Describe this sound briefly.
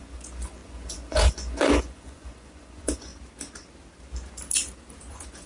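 Fingers picking through and pinching a pile of fried fish with sambal matah, giving a few scattered moist squishing and crackling sounds.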